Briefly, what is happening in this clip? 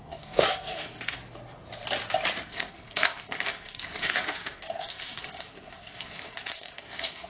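Paper label being slit with a pocket knife and torn off a steel food can.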